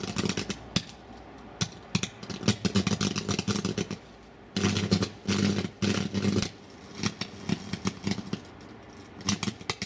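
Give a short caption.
Arc welder electrode arcing on a circuit board: harsh crackling and buzzing with a low hum, struck and broken again and again.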